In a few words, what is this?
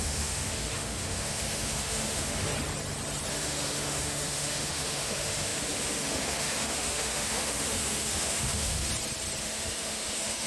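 truck engine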